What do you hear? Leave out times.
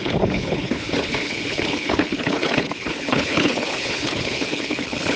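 Mountain bike riding over rocky sandstone trail: the bike and tyres rattle over the rock while the rear hub's freehub ratchets steadily during coasting.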